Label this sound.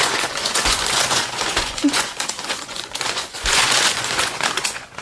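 paper bag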